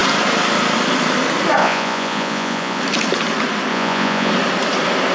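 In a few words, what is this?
monkey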